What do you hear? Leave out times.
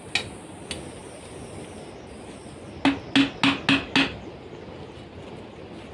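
Bamboo stakes being hammered into the ground.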